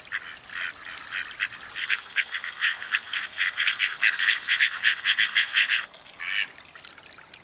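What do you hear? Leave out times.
Mallards dabbling at the water's surface.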